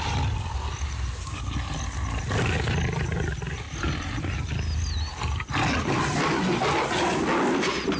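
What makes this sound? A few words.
leopard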